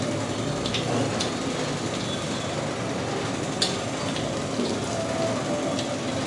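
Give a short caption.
Oil sizzling steadily in a large kadai as chana dal fries toward light golden brown, with a spatula scraping and tapping the pan a few times.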